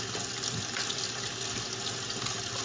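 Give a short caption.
A spoon clicking and scraping in a plastic container as shrimp are stirred into a thick cornstarch batter paste, over a steady hiss.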